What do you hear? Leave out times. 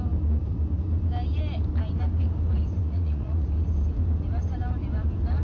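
Steady, loud low rumble of a car on the move, heard from inside the cabin, with a woman's voice speaking over it at times.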